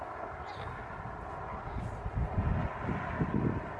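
Wind buffeting the camera microphone in irregular gusts, over a faint steady drone.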